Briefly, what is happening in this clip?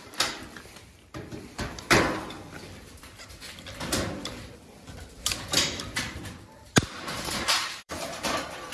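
Pop-riveting galvanized sheet steel with a Stanley MR 99 hand riveter: irregular clicks and sharp snaps as the handles are squeezed and the rivet mandrels break.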